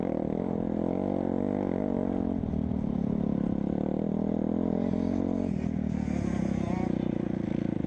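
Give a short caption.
2008 Kawasaki 250 dirt bike's engine running hard on a motocross track, its pitch rising and falling as the throttle is worked and gears change.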